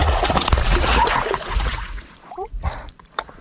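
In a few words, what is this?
water splash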